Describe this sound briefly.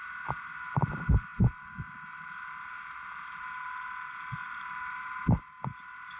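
Raw underwater action-camera audio.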